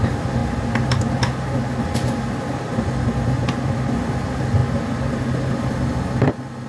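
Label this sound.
frying oil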